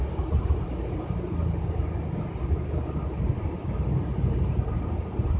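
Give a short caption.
Cabin noise of a New Flyer city bus under way: a steady low rumble of the drivetrain and tyres on wet pavement, with a few sharp clicks and rattles from the interior.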